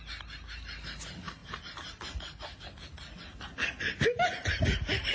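Snickering laughter in quick short bursts, louder and more swooping in pitch from about three and a half seconds in.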